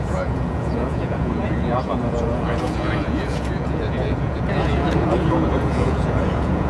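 Steady low running rumble inside the driver's cab of an ICE high-speed train travelling along the line, with indistinct voices talking over it.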